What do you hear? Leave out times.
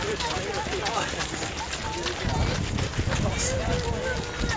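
Footsteps of a large pack of runners pounding along a dirt path, a dense patter of footfalls, with indistinct voices among them.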